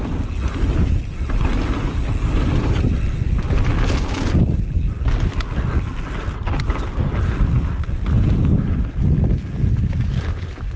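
Mountain bike riding fast down a dirt trail: wind buffeting the camera microphone over the rumble of tyres on dirt, with occasional sharp knocks from the bike over bumps, easing off near the end.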